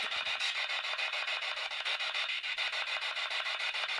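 Handheld spirit box sweeping through radio frequencies: a steady rasping static chopped into rapid pulses, many a second, with no clear words coming through.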